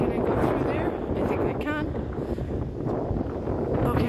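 Strong wind buffeting the phone's microphone, a loud, even rush strongest in the low end. A brief voice sound cuts through about two seconds in.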